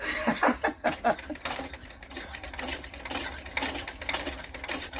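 Vapalux M320 kerosene pressure lantern being pumped, building pressure in the fuel tank: quick, irregular clicking strokes from the hand pump over a steady hiss.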